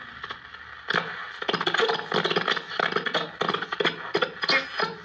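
National Panasonic 441 B transistor radio's speaker hissing with static, then from about a second in loud, irregular crackling as the tuning knob is turned across the band.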